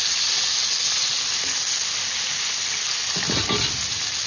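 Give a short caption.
Beef steaks and sliced garlic sizzling in oil in a frying pan, a steady hiss with a few light clicks.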